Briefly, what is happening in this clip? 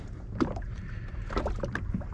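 Small waves lapping and slapping against the hull of a drifting Sea-Doo Fish Pro jet ski, irregular sharp slaps over a low wind rumble on the microphone.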